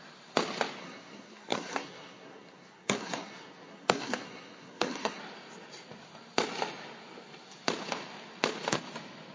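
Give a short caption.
Fireworks display.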